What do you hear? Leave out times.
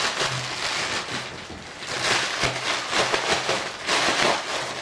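Plastic packaging and bubble wrap crinkling and rustling as it is handled.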